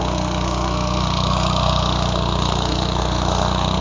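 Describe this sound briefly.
Husqvarna 2 HP spray engine running steadily while driving an HTP sprayer pump that sends a high-pressure water jet well up into the air.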